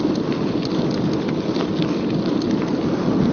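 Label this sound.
wind noise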